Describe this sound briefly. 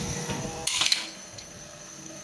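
Three-roll hydraulic thread rolling machine running through its rolling cycles as blanks are fed by hand, over a steady motor hum.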